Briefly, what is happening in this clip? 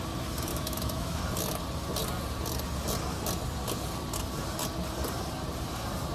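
Steady hum of an idling engine with several held tones.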